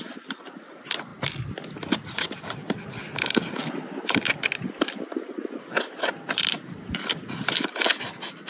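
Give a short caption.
Handling noise from a foam RC toy jet and its plastic battery compartment: irregular scrapes, crunches and small clicks as fingers rub and press the foam body and hatch.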